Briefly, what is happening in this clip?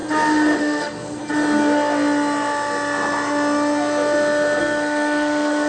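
CNC engraving machine's spindle running with a steady high whine as its cutter engraves lettering and circles into a sign plate.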